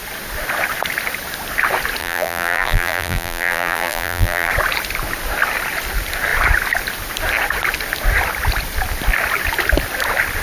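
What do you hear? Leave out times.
Kayak paddle strokes splashing in an irregular rhythm over rain falling on the lake, with a few sharp taps and wind rumbling on the microphone.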